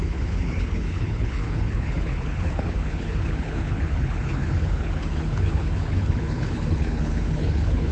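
A vehicle engine idling steadily, a continuous low rumble.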